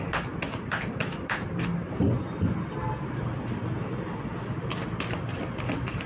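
Tarot cards being shuffled by hand: a run of quick, sharp card clicks and snaps, easing off for a few seconds in the middle and picking up again near the end. Two soft low thumps sound a little after two seconds in.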